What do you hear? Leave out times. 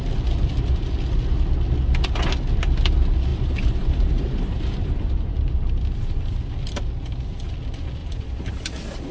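Steady low road rumble of a car driving, heard from inside the car, with scattered sharp ticks.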